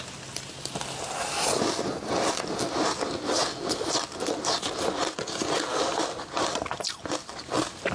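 A mouthful of shaved ice being chewed and crunched, with many sharp crackles that grow denser from about one and a half seconds in. A metal spoon scoops ice in a plastic container.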